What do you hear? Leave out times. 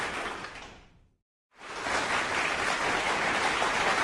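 Applause: many people clapping in a dense, steady stream.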